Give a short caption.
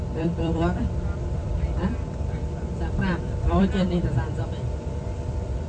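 Cabin of a moving King Long coach bus: a steady low engine and road rumble with a faint steady hum, and a person talking in short stretches over it.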